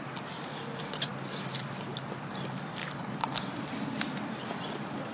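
Bacon strips being chewed and bitten: irregular sharp clicks and smacks, the loudest about three and a half seconds in.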